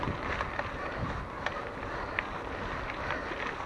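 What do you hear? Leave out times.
Mountain bike rolling along a dirt singletrack: steady tyre and wind noise with frequent small clicks and rattles.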